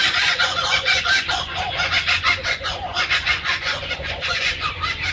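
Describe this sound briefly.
A family of laughing kookaburras calling together.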